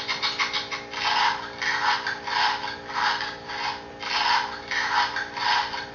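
LEGO Mindstorms EV3 robot dog making a run of short rasping bursts, roughly one every half second or so, evenly spaced. It is the sequence the dog runs when it has been overfed, leading up to its programmed 'peeing'.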